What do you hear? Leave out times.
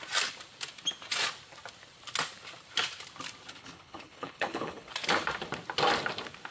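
Irregular sharp taps and knocks, with two longer stretches of scraping, from hand work on materials.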